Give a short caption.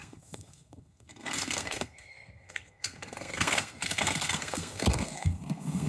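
Lego bricks being handled: irregular plastic clicking and scraping as a small Lego vehicle is pushed across a studded baseplate.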